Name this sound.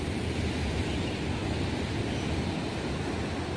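ocean waves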